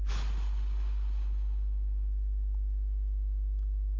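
A single rush of breath against a close headset microphone, starting about a quarter-second in and fading over about a second, over a steady low electrical hum.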